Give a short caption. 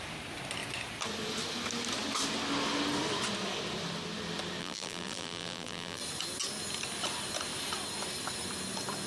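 Scattered clinks and knocks of hand tools and metal parts while an alternator is worked on in a car's engine bay.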